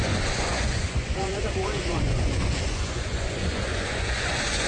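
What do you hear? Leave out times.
Wind buffeting the microphone over the steady wash of surf on a beach.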